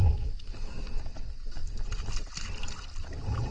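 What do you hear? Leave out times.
Water sloshing and gurgling close to the microphone, over a steady low rumble, with several louder irregular bursts.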